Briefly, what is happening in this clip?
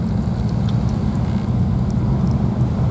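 A steady low rumble, with a few faint ticks over it.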